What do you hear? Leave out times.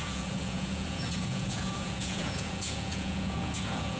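Automatic edge banding machine with its return conveyor running.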